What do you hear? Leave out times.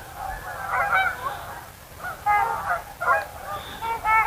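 A large flock of geese honking in flight: a dense chorus of many overlapping calls that swells and eases.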